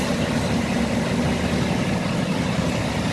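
Rear-mounted Euro 5 Scania diesel engine of a Scania K340 coach idling steadily, a low even rumble.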